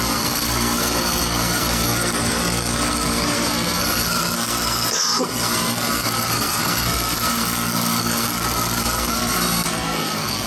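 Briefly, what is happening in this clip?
Patton U2-1887 high velocity air circulator running steadily: electric fan motor hum with the even rush of air off the blades.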